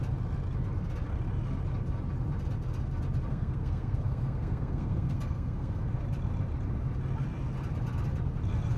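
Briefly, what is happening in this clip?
Tourist river boat's engine running with a steady low drone.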